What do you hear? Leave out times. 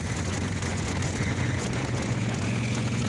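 Motorcycle engine running steadily while riding along, with a steady low drone and wind noise on the microphone.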